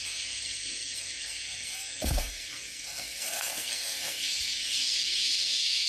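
Steady high-pitched insect hiss, growing louder near the end, with one loud sharp thump a little over two seconds in.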